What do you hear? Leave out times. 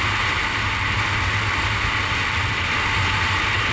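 Steady road and wind noise from a car being driven, with the engine's low hum underneath.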